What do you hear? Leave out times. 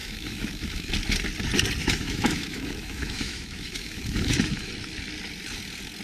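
Kona Process 153 full-suspension mountain bike descending a dirt trail. The tyres rush over dirt and roots while the chain and frame give a constant rattle of small clicks and knocks.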